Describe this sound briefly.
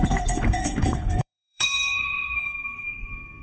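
Livestock neck bells jangle and clank continuously, as from pack animals on the move.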